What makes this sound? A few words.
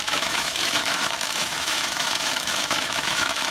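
fire hose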